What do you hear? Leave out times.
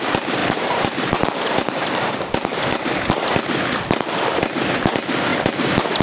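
16-shot consumer firework cake from the Vulcan Bad Boys assortment firing.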